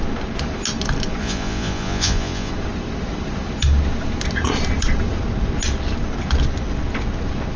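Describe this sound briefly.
A lock pick single-pin picking the five-pin core of a Master Lock Commercial padlock under a tension wrench: faint, irregular metallic clicks as the pick lifts and sets the pins.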